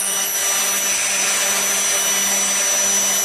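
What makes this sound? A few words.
electric motor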